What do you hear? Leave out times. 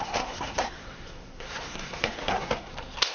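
Rubbing, scraping and handling noises from taking apart a Macintosh TV.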